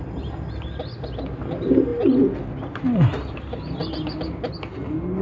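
Pigeons cooing: about four short low calls, one of them sliding steeply down in pitch, with faint high-pitched peeps in between.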